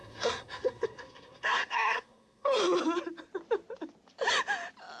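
A woman crying hard: wailing sobs that swoop up and down in pitch, broken by gasping breaths.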